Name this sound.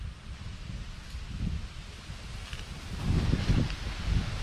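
leaf rustling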